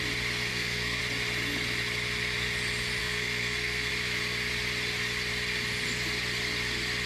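A steady low hum with several constant tones and an even hiss, unchanging throughout.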